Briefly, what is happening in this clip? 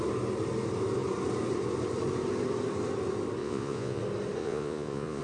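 A pack of dirt-track hobby stock race cars lapping the oval, their engines running hard in a loud, steady drone with several overlapping pitches that waver as the cars pass.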